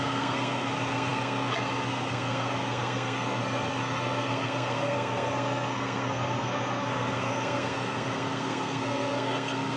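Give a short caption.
Heavy diesel machinery, a tracked excavator and a dump truck, running with a steady, even drone and a few sharp knocks.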